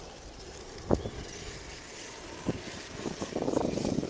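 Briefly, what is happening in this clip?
Arrma Kraton 8S, a large electric RC monster truck, driving over dirt and brush.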